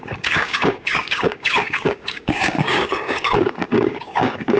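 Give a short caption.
Thin star-shaped slab of green-coloured ice being bitten and chewed.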